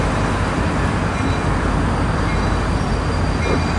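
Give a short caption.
EMD GP39-2 diesel locomotive shoving a loaded covered hopper car slowly along a spur.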